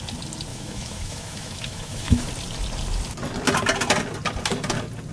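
Sliced bananas deep-frying in hot oil in a wok, a steady faint sizzle. About three and a half seconds in, a burst of rapid clattering and rattling lasts for a second or so.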